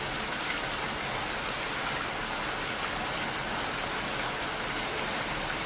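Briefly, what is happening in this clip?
Steady rain falling: an even, unbroken hiss.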